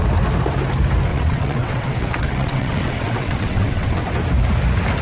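Steady rain falling around and on a car, heard from inside it, with a low rumble underneath and a single sharp drop tick about two seconds in.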